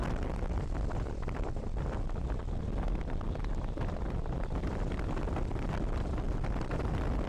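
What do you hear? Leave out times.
Wind rushing over the microphone of a moving motorcycle, steady and loud, with the bike's engine running underneath it.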